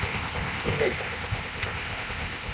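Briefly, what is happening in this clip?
A steady low motor drone.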